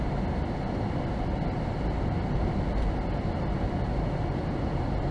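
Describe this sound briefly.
Car cabin noise while driving slowly: a steady low rumble of engine and tyres on the road.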